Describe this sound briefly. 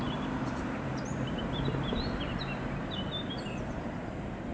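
Steady rumble of a historic tram, with small birds chirping high over it throughout.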